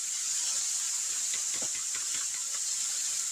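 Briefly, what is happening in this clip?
Sliced sausage and vegetables sizzling in a hot wok: a steady frying hiss with faint scattered crackles.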